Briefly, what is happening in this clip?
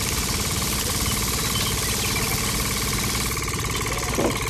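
Small motor of a miniature model rice thresher running steadily as its drum spins and strips rice stalks, with a couple of single clicks.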